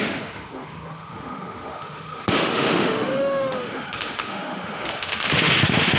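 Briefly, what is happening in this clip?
Fireworks.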